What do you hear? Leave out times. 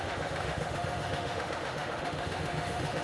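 Lister SR3 three-cylinder air-cooled diesel engine running steadily at idle on its first run after a rebuild. The owner suspects one cylinder is not getting enough fuel.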